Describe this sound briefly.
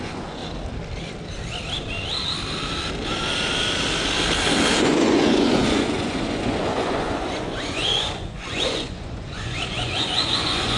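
Arrma Vorteks 2WD Mega RC truck's brushed electric motor whining as it drives on wet pavement, with several short rising whines as the throttle is applied. Its tyres hiss on the wet asphalt.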